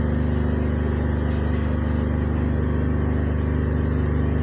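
A steady low hum with several evenly spaced pitches, unchanging throughout, with a few faint clicks about a second in.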